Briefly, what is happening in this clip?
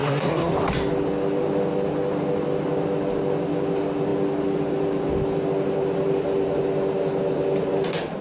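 LG front-loading washing machine starting to spin: the damp towels patter and clatter as the drum turns.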